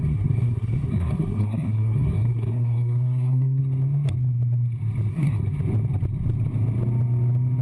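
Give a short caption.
Race car engine heard from inside its stripped cabin, running hard and loud on a dirt track.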